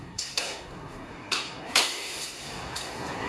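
Irregular metal knocks and clanks from work on a steel roll-up shutter door and its mounting brackets, the loudest about one and a half seconds in.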